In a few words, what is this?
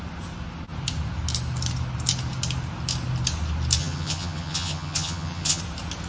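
engine lifters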